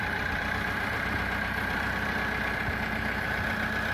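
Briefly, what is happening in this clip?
Zetor Major 85 tractor's diesel engine idling steadily.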